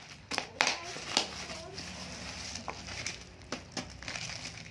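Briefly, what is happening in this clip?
Black plastic bag wrapping crinkling and ripping as it is pierced and torn open around a cardboard box with a pointed hand tool.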